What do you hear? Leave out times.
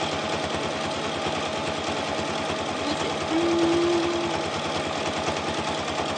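A Toyota electric sewing machine top-stitching a jersey strap.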